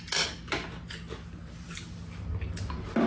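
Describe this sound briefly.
Chopsticks and spoons clicking and knocking against ceramic soup bowls while eating. The sharp clicks are scattered irregularly, with a few louder knocks.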